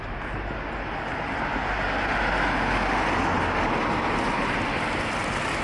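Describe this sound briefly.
Road traffic passing on a city street.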